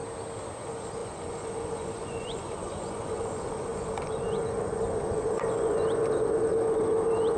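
Airbus A330-300 airliner's General Electric CF6 jet engines on landing approach: a steady whine and rumble that grows louder as the aircraft nears. Short rising chirps from a bird repeat every second or two, and a single sharp click comes about five and a half seconds in.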